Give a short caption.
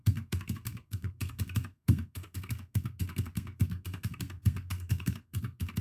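Rapid clicking of the round, typewriter-style keys of a desktop calculator as a string of figures is keyed in to add up a total.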